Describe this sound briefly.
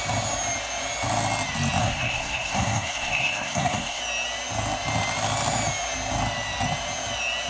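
Electric hand mixer running with a steady motor whine as its beaters whip a thick homemade body-lotion mixture in a glass bowl, with an uneven low churning as the beaters work through it.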